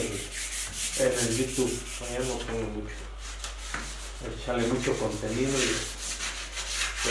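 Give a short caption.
Hand sanding with fine-grit sandpaper: quick back-and-forth rubbing strokes over the sealer-coated wooden side panel of a cabinet, smoothing the finish between coats.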